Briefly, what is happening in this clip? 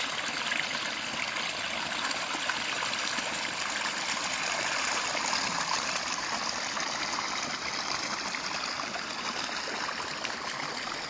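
A brook running steadily, open water between snow banks.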